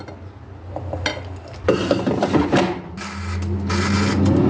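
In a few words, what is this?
air fryer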